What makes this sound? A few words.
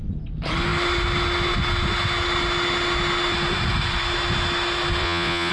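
cordless drill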